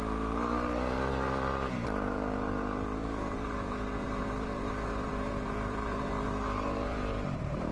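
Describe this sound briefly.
A 250cc single-cylinder dual-sport motorcycle engine under way, its pitch rising and falling with throttle and gear changes.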